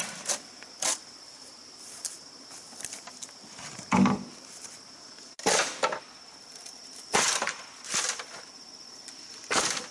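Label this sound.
bamboo pole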